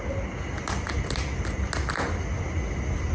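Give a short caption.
Shikra tearing at a pigeon carcass with its beak.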